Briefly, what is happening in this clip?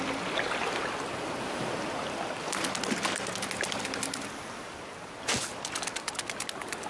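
Sea water washing and lapping, a steady noise that swells and ebbs.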